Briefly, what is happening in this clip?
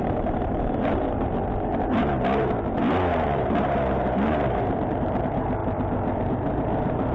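Enduro dirt bike engine being ridden, its revs rising and falling with the throttle, very loud as picked up by a camera mounted on the bike. Knocks from the trail and wind on the microphone break in now and then.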